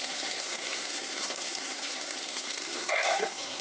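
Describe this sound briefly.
Boneless chicken pieces sizzling in oil on a flat iron tawa griddle while being stirred and turned with tongs.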